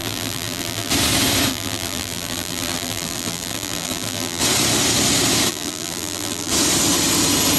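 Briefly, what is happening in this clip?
Diesel locomotives at the head of a freight train approaching and passing, their engines running steadily and growing louder as the lead unit draws alongside.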